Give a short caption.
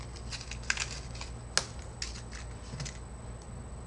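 Scattered small clicks and rustles.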